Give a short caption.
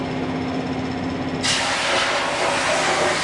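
High-pressure cleaning gun hissing at a motorcycle in two long blasts.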